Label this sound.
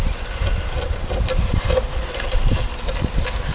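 wind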